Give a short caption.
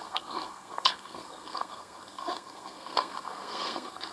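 Close-miked chewing and crunching: a mouthful of crispy fried grasshoppers with rice and raw vegetables being bitten and chewed, with many sharp, irregular crunches.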